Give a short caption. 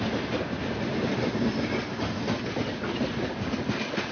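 Freight train of open-top wagons rolling past, the wheels clicking rhythmically over rail joints over a steady rumble and rattle.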